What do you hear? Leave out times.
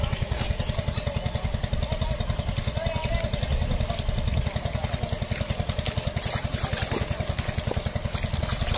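A small engine running steadily, with a fast, even low putter.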